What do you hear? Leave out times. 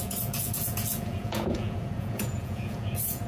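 Knives clicking and knocking as they are handled and laid down on a plastic chopping board.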